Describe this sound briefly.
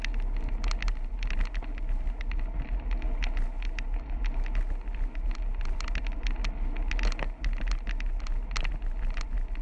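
Wind buffeting the microphone of a camera riding along on a moving bicycle: a loud, steady, deep rumble, with tyre hiss on wet pavement and frequent sharp ticks and knocks.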